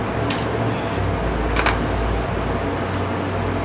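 Electric room fan running steadily, with three faint clicks from small objects being handled.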